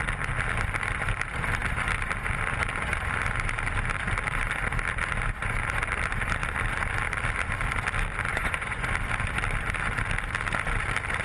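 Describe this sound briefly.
Intermediate sprint car engine running steadily on a dirt oval, heard loud from the cockpit, with no big revs or lifts.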